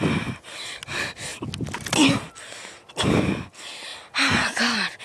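A person breathing hard, about five heavy gasping breaths a second or so apart, a few of them with a little voice in them.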